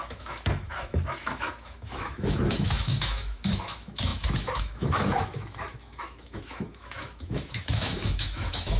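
XL American Bully dog playing with a balloon on hard floors: irregular knocks, bumps and scuffs from the balloon and the dog's paws, with short bits of dog vocalising in the middle.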